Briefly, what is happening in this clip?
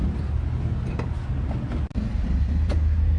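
A cleaver chopping roast meat on a cutting board.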